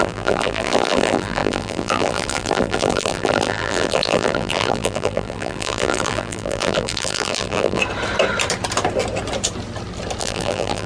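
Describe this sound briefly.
Blue packing tape being peeled and pulled out of a Silhouette Cameo 4 cutting machine by hand: irregular crinkles, taps and sharp clicks of tape and fingers against the machine's plastic housing and roller bar, with a few louder clicks. A faint steady hum runs underneath.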